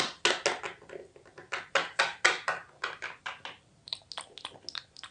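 Small plastic toy pet figurines tapped on a tabletop and knocked against each other by hand: a quick, uneven run of taps, turning fainter and sharper after about four seconds.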